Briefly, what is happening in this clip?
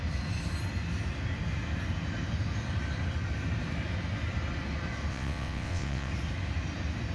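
Union Pacific freight train of double-stack container cars and autorack cars rolling past: a steady, heavy rumble of steel wheels on rail.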